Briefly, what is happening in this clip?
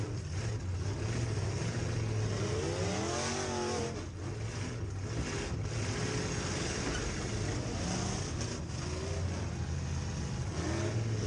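Demolition derby car's V8 engine running hard and revving, heard from inside the stripped car.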